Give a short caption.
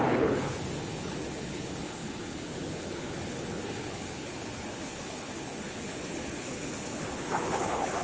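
Jet engine noise from military display jets flying overhead.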